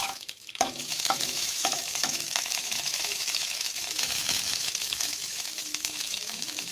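Mustard seeds spluttering in hot oil in a kadai: a steady sizzle crowded with many small pops, growing louder about half a second in.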